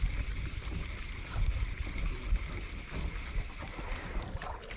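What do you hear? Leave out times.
Wind buffeting the microphone on a small fishing boat at sea, in irregular low rumbles.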